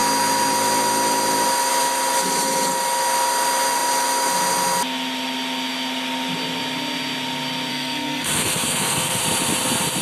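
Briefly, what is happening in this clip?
CNC router with its spinning bit cutting into plywood.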